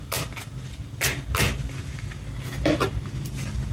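Tarot deck being shuffled by hand: a few soft, irregularly spaced card slaps and flicks, faint against the room.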